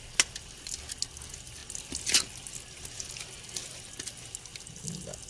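A steady stream of running water splashes over mud crabs being rinsed and scrubbed clean. A few sharp clicks of shell and knife break through it, the loudest about two seconds in.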